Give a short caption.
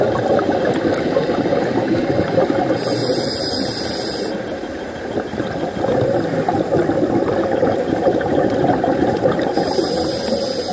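Underwater sound of a diver's breathing: a crackly gurgle of exhaled bubbles that swells and fades in a slow cycle.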